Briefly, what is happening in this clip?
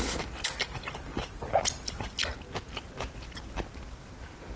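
Close-miked eating of Vietnamese rice noodle soup: about five loud, short slurps of noodles and broth, with soft chewing and wet mouth clicks between them.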